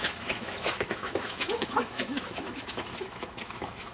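Hurried footsteps, several a second, as people move over outdoor ground, with a few brief men's vocal sounds about halfway through.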